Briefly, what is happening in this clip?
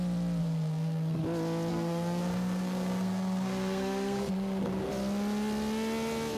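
Yamaha MT-09's three-cylinder engine through an Akrapovic carbon exhaust, heard on board while riding, very loud. Engine speed repeatedly climbs and drops with short sudden breaks in the sound as it is run through the gears.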